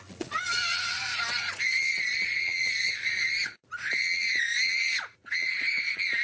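A young child screaming in a tantrum: four long, high-pitched screams in a row, with short breaths between them.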